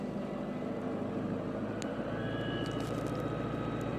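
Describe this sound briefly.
Mitsubishi Lancer IX's 1.6-litre 4G18 inline-four on fast idle moments after a cold start in −34 °C frost.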